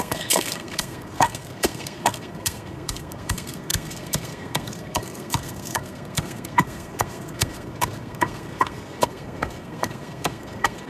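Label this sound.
mortar and pestle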